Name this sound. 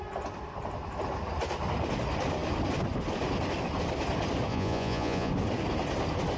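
train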